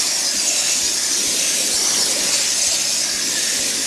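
Steady hiss of water spraying onto a worm bin's bedding, soaking it until it drains out the bottom.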